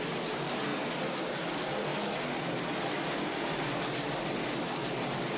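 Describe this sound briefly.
A stream of water falling into a nearly empty concrete cistern and splashing on its floor: a steady, loud rushing noise.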